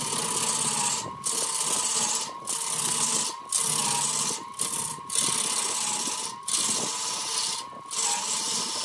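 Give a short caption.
Wood lathe running with a steady, slightly wavering motor whine, and a hiss of a turning tool cutting the spinning wood, broken by many brief dropouts.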